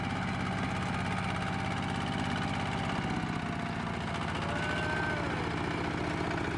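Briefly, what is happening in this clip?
Single-cylinder diesel engine of a Kubota ZT120 two-wheel walking tractor running steadily under load as it hauls a trailer of rice sacks up an embankment.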